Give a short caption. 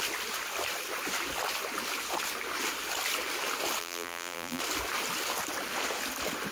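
Water splashing as people wade through a shallow, flowing muddy stream, over the steady rush of the water.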